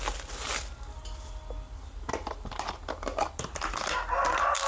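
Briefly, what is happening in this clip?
Plastic being handled.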